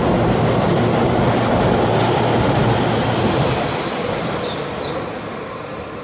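Keihan 3000 series electric train running past. Its loud rumble of wheels and running gear fades away over the second half as the last car goes by.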